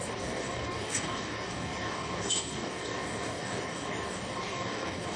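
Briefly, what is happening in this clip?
Hydraulic metal-chip briquetting press running, with a steady hum from its electric motor and hydraulic pump.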